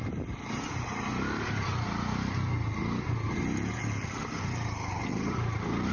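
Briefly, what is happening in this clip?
Bajaj Platina's small single-cylinder four-stroke engine being blipped over and over as the bike is balanced on its rear wheel in a slow wheelie.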